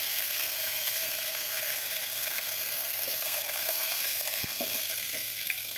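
Mustard seeds and curry leaves sizzling in hot oil in an aluminium pressure cooker, a steady hiss with a pop now and then. It cuts off suddenly at the very end.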